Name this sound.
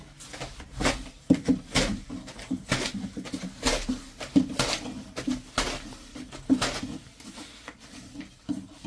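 handling noise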